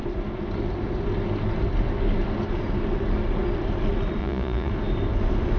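Steady low rumble of wind and tyre noise on a GoPro's microphone while riding a bicycle over asphalt, growing a little louder about half a second in.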